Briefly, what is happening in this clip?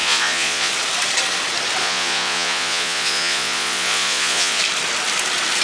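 Dozens of eggs frying in hot oil on a large round flat pan, a steady sizzle dotted with sharp crackles.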